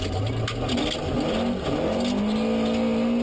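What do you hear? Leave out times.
Tuned Opel Ascona rally car's engine heard from inside the cockpit, driven hard with revs climbing, dropping at gear changes and climbing again several times. Sharp clicks and rattles run through the engine note.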